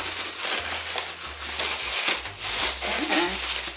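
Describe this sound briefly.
Shredded paper filler rustling and crinkling as a hand rummages through it inside a cardboard box compartment, a continuous crackly rustle.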